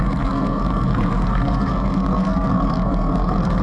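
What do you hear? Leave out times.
Steady wind rumble on a bicycle-mounted action camera's microphone, mixed with tyre and road noise, while riding at about 16 to 26 km/h.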